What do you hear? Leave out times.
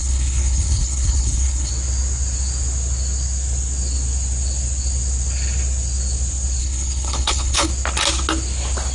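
Vudoo V22 .22LR bolt-action rifle with a Liberty Renegade suppressor, fired and worked between shots.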